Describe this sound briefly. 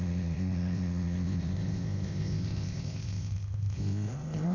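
An off-road 4x4's engine running under changing throttle, its pitch slowly sinking and rising.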